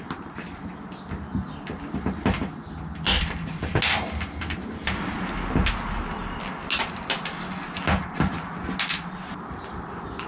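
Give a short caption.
Hand wire stripper/crimper tool snapping shut on small red and black wires as they are stripped and ring terminals are crimped on.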